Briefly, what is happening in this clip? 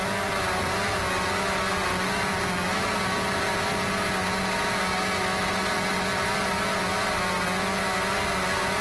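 Cheerson CX-20 quadcopter's brushless motors and propellers whining steadily in flight, heard close up from the drone's own onboard camera. The pitch wavers slightly as the motors adjust their speed.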